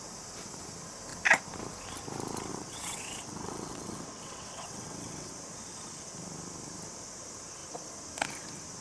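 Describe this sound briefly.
Orange-and-white domestic cat purring softly.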